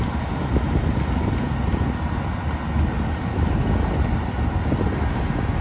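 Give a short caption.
Diesel engines of a tipping dump truck and a crawler bulldozer running together, a steady dense rumble.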